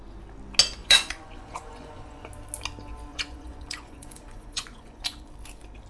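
Eating sounds: a fork clinking against a plate, with two sharper clinks about a second in, among many small mouth clicks and smacks from chewing braised pork ribs and fresh coriander.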